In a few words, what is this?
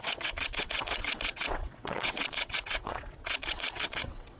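camera shutter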